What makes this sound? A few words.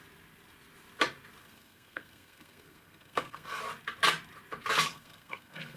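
wrench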